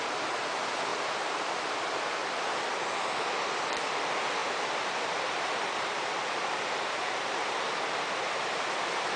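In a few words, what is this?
river rapids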